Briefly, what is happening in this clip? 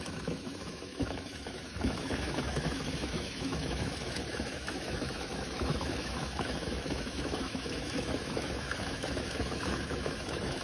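A boxful of small battery-powered self-righting toy cars running at once: the steady whir of their tiny electric motors, with a dense clatter of plastic wheels and bodies knocking into each other and the cardboard box.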